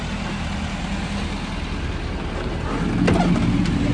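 A 6.7L Power Stroke V8 turbo diesel idling steadily, with a low, even hum. A couple of sharp clicks come near the end as the truck's door is opened.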